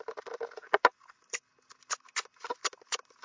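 Duct tape being pulled off the roll and pressed onto a stainless-steel bowl mould: a run of irregular sharp crackles and clicks.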